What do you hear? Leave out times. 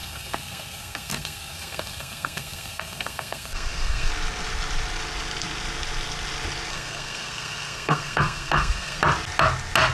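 Hand chisel paring hardwood: light scraping with scattered small clicks as shavings come off.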